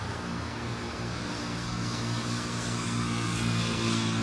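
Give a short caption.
Road traffic ambience.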